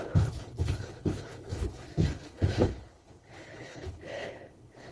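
Feet thudding on the floor in a quick series, about two landings a second, as a man does jumping jacks, with heavy exertion breathing throughout. The landings stop about three seconds in, leaving just the breathing.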